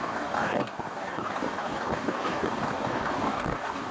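Wind buffeting the microphone while riding in an open-sided moving vehicle: a steady rush broken by frequent irregular low thumps.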